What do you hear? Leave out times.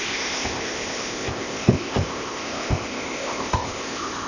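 Steady rushing of water flowing through concrete fish-pond channels and pouring from inlet pipes.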